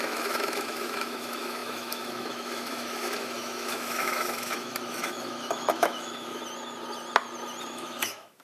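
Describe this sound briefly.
Slow-speed masticating juicer's motor running steadily with a low hum while it crushes broccoli stalk, with a few sharp clicks along the way.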